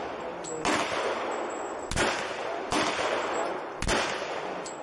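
Four shots from a stainless M1911-pattern semi-automatic pistol, fired at an uneven pace about a second apart, each followed by a short echoing tail.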